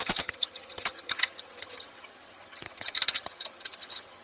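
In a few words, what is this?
ratchet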